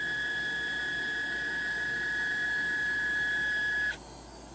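Lumenlab micRo CNC's stepper motors driving the marker across the glass along the lead screws at a 45 inches-per-minute feed, a steady high whine with a higher overtone over mechanical noise. The whine cuts off suddenly about four seconds in and starts again just before the end in short stepped bursts.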